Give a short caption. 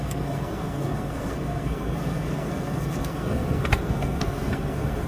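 Steady low hum of running refrigeration condensing units, with a few faint clicks from copper pipe fittings being handled.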